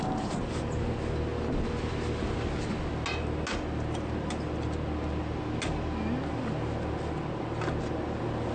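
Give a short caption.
A few sharp knocks and clacks of camping gear being set down on a table, a stack of dishes and a lantern.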